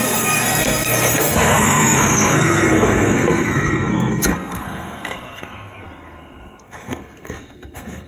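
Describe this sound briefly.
Prolux Tritan vacuum cleaner running with its hose in a drawer of socks.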